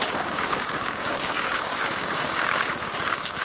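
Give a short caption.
Eight-times fast-forwarded outdoor sound of a loaded hand cart being wheeled over paving, heard as a continuous high-pitched rattling hiss.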